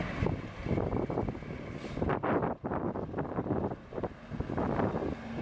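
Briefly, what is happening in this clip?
A 1991 Ford LT9000 mixer truck's Cummins 10-litre inline-six diesel engine running, with wind buffeting the microphone.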